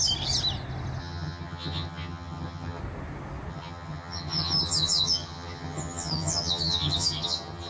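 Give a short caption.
Male double-collared seedeater (coleiro) singing.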